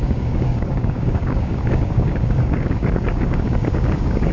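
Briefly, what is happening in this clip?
Wind buffeting the microphone of a camera on a road bike descending at about 30 mph, a steady low rushing rumble mixed with tyre noise on the asphalt.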